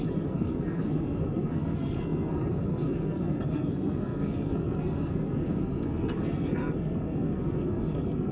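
Steady cabin noise of an airliner in flight: an even, low rush of engine and airflow noise that holds at one level throughout.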